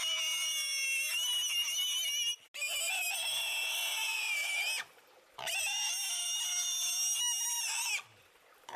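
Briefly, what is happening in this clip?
Small black pig giving loud, high-pitched distress squeals as it is caught and held by a hind leg.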